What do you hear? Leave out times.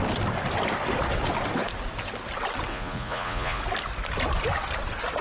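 Shallow river water rushing through a riffle, with splashing as a person wades beside a loaded canoe and hauls it along by hand. Wind buffets the microphone, and there are irregular knocks.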